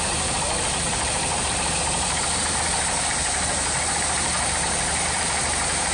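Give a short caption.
Truck-mounted tube-well drilling rig running steadily as it drills into rock, a loud, continuous mechanical din.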